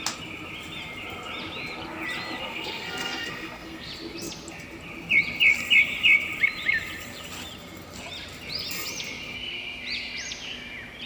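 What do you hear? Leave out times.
Birds chirping.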